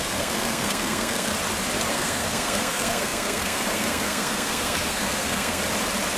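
Steady rush of a mountain waterfall sliding down a bare rock face into a pool.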